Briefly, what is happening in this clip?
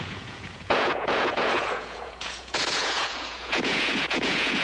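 Heavy, near-continuous gunfire: overlapping rifle shots and machine-gun bursts with hardly a pause.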